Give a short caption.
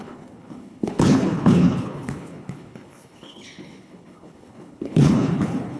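A futsal ball being kicked and striking the goal wall and the keeper, loud thuds that echo around a gymnasium hall.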